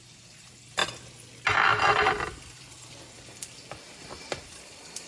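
A glass container being handled and set down on a granite countertop among glass jars: a sharp click, a knock, then a loud clatter of glass and stone lasting about a second, followed by a few faint ticks.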